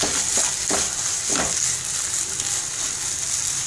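Potato and jackfruit seed masala sizzling in a pan while a spoon stirs through it, with a few spoon scrapes in the first couple of seconds, then a steady sizzle.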